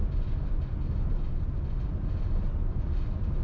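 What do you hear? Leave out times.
Steady low rumble of a 2002 MCI D4500 coach conversion under way at road speed: engine drone and road noise heard from inside the bus.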